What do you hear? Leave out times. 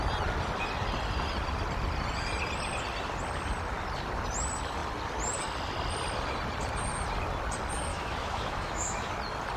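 Birds chirping and calling in quick, high, short notes throughout, over a steady low rumble.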